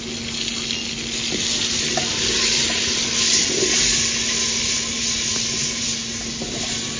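Onion, tomato and spice masala sizzling in a clay pot over a wood fire, with garlic just added, while a wooden stick stirs it round the pot. The sizzle is steady and swells a little in the middle.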